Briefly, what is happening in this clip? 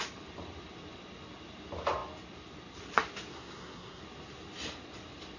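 About four scattered light knocks and clicks from tools or metal parts being handled.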